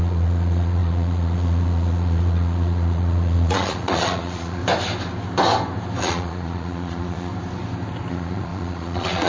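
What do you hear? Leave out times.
A steady low kitchen hum with occasional light clicks.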